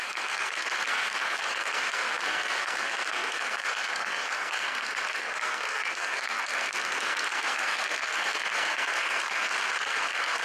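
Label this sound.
applause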